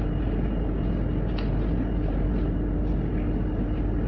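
Steady low hum of the shop's background, with a faint steady tone running under it and a few light clicks.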